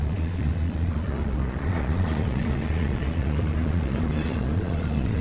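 Double-stack intermodal freight train rolling past, its well cars giving a steady, loud low rumble of wheels on rail.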